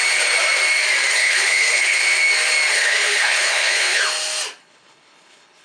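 Numatic Henry Quick cordless stick vacuum running on carpet with its motorised brush roll on, a steady high whine. About four and a half seconds in it is switched off: the pitch drops briefly and the sound cuts out.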